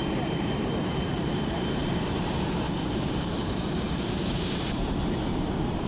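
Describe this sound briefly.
Steady jet aircraft engine noise: a continuous rumble with a high whine that swells and fades.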